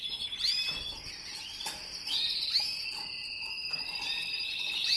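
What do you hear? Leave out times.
Canaries singing: rapid rolling trills and chirps from several birds overlapping.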